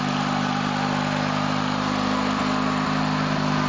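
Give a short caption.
Briggs & Stratton 16 hp opposed twin-cylinder engine of a 1990 Montgomery Ward lawn tractor running steadily and smoothly, now firing on a newly fitted ignition coil after a no-spark fault.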